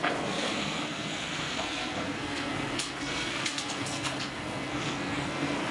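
Automated fish-processing line running: a steady machine hum with a few constant tones over conveyor noise, and some sharp clacks around the middle.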